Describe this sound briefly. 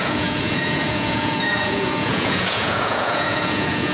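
Fabric flatbed screen printing machines running: a steady mechanical clatter and hum.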